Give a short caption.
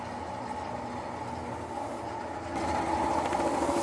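Motor-driven abrasive drum running steadily as a sheepskin's flesh side is pressed against it and buffed to a suede (velour) nap.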